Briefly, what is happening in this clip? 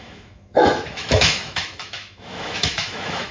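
Dogue de Bordeaux making repeated short vocal noises at its owner.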